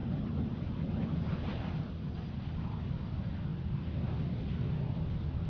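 A Panavia Tornado's twin Turbo-Union RB199 turbofans running at high power with the thrust reversers deployed, braking the jet on its landing roll: a loud, steady jet rumble.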